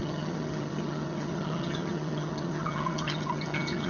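Pineapple juice trickling and dripping from a tilted can into a mug, with small clicks and splashes, over a steady low hum.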